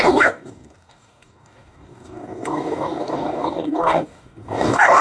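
Renascence Bulldogge puppy growling over a raw turkey carcass: a low rumbling growl of about two seconds, broken by short sharp snarls near the start and near the end. The puppy is guarding its food from its sibling.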